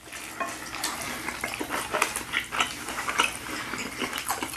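Close-miked chewing and wet mouth sounds as people eat soft tortilla fajita wraps: many short, irregular smacks and clicks.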